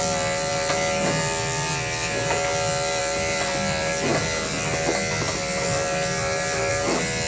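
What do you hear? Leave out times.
Corded electric dog clippers running with a steady hum as they are worked through a shih tzu's coat.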